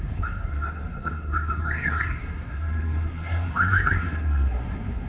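Car traffic rumbling past at close range, with a string of short high chirps and quick rising whistles over it: a few level chirps, then two rising whistles, then three fast rising sweeps near the end.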